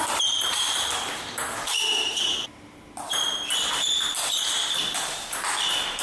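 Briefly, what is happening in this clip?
Table tennis rally.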